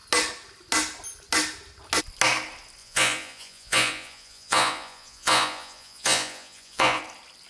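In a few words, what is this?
chopping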